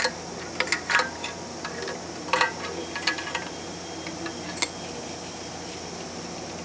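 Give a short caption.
Sharp, irregular metallic clicks and taps of a wrench working the mounting-bracket bolts tight into a valve actuator's yoke, over a steady hum.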